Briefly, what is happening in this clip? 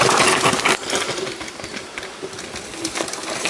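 Mountain bike passing on a dirt and stone trail: knobby tyres crunching over gravel and the bike brushing through trailside plants. It comes in several passes.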